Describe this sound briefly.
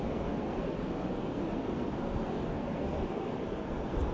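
Ocean surf washing in steadily.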